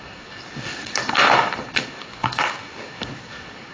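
Plastic felt-tip marker being handled and uncapped: a few quiet clicks and a short rustle, the sharpest click about one and a half seconds in, with two more near two and two and a half seconds.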